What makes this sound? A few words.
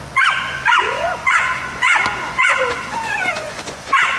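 dog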